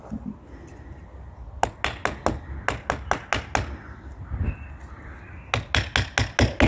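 Small hammer tapping a nail into a walnut graft to pin the scion to the stock. The taps are light and sharp and come in two quick runs of about five a second, about nine in the first run and six in the second.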